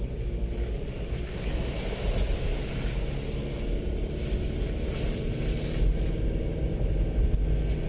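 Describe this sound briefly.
Vehicle engine running, heard from inside the cab while driving slowly over a rutted, muddy dirt road. The engine note rises and falls with the throttle over a steady low rumble, with a few knocks and rattles from the bumps.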